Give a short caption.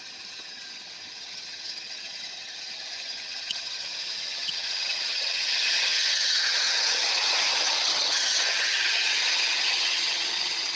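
3-rail electric 0 gauge model train, an ACE 4-4-4 tank locomotive hauling Pullman cars, running on garden track.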